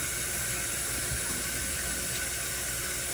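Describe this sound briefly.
Wet scrubbing of shampoo-lathered hair.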